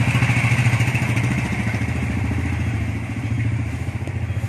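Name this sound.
crow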